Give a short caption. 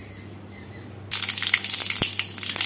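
Cumin seeds and two dried red chillies sizzling and crackling in hot oil in a steel kadai: the tempering (phoron) frying.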